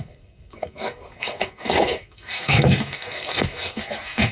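Scissors cutting into a padded plastic postal mailer: irregular snips and crinkling of the packaging, starting about a second in.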